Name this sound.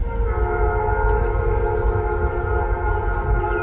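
train horn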